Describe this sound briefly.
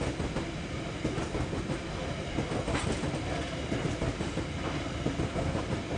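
CET coal hopper wagons of a freight train rolling past close by at speed: a loud, steady noise of steel wheels running on the rails.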